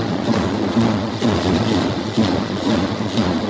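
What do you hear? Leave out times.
Matachines dance percussion.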